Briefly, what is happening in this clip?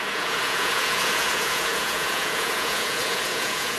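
Seafood stock pouring from a carton into a stainless steel stockpot.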